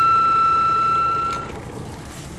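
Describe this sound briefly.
MCI D4000 coach's Detroit Diesel Series 60 diesel engine running with a low rumble under a steady high-pitched whine.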